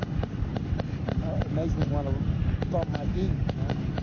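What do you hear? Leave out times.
Aerial fireworks display: shells bursting in a continuous run of bangs and crackles, with people's voices in the background now and then.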